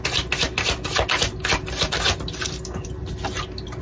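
Large tarot deck being shuffled by hand, cards tapping together about four times a second, then thinning out about two seconds in. Near the end a single sharp tap as a drawn card is laid on the table.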